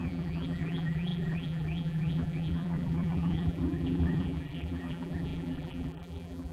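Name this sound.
animal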